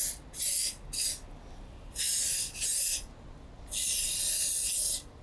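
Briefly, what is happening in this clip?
Aerosol can of fogging oil hissing through its extension straw in about six short bursts.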